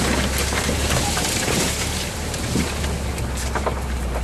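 UAZ off-road vehicle's engine running steadily at low revs, a low drone heard from inside the cab. Scattered knocks and scrapes sound over it as the vehicle crawls through brush.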